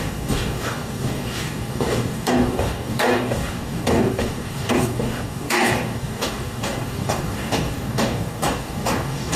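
Thuds of feet landing from a run of two-footed forward hops on a gym floor, strongest in the middle at under a second apart, the loudest about five and a half seconds in. Then lighter, quicker landings from small bounces.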